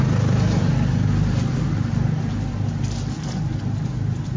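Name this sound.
vehicle engine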